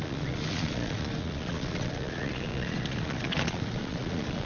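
Outdoor background noise: a steady low rumble under a constant thin high-pitched whine, with a couple of sharp clicks.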